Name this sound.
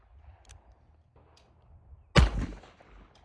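revolver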